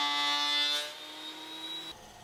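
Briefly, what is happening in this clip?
Benchtop thickness planer running as a Douglas fir 2x8 is fed through it, a loud steady high whine.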